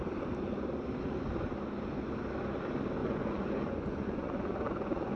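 Several helicopters flying past, a loud, steady rotor and engine drone.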